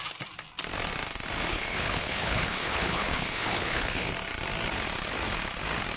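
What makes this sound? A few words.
jackhammer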